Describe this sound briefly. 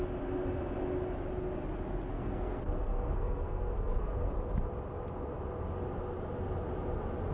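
Steady road and engine drone inside the cab of a 2019 Toyota Tacoma with its 3.5-litre V6 cruising at highway speed while towing a bass boat.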